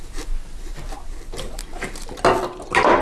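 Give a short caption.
A pen scratching faintly on paper.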